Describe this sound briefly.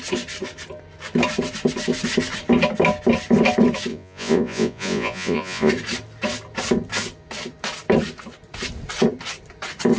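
Rusted bench vice being forced by hand, its stuck sliding jaw scraping and clunking metal on metal as it is rocked back and forth to free it. Long runs of rough scraping and knocks.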